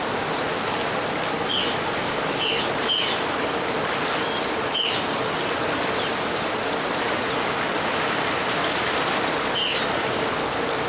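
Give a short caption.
Steady rushing of a river, with short high chirps now and then over it.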